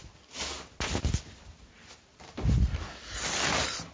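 Plastic bags being handled and rustled, with a sharp click about a second in and a dull thump just before a stretch of rustling.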